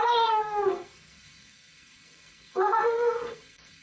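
Cat yowling: two long, drawn-out calls. The first lasts about a second and slides down in pitch at its end. The second, a little shorter, comes about three-quarters of the way through.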